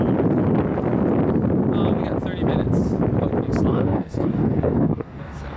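Wind buffeting the microphone: a loud, gusty low rumble that eases about four and a half seconds in.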